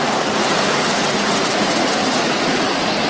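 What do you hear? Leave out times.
O gauge model freight trains rolling past on the layout's track, a steady rattling rumble of metal wheels on metal rails.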